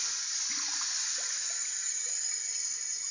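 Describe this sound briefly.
Urinal flushing from a push-button flush valve.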